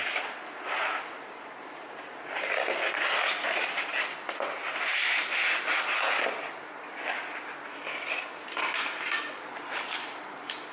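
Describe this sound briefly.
Packaging being handled and opened: a moulded pulp box and its lid scraping and rubbing, and paper packets rustling, with a few light clicks.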